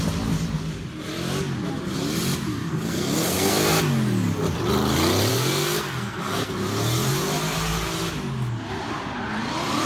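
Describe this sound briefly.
Porsche V8 engine in a drifting Nissan Silvia S14, revving up and falling back over and over through the slides, with tyre squeal from the sliding rear wheels.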